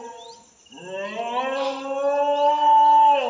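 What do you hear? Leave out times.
An animal's long drawn-out calls.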